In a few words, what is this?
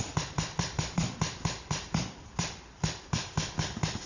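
clicks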